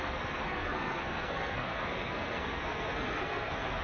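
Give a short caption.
Steady, loud rushing noise of water over a phone's microphone held underwater.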